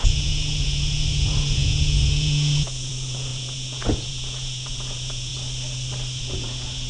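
Cicadas buzzing steadily in a high, even chorus, with a low steady hum underneath that shifts pitch about two and a half seconds in, and a few faint clicks.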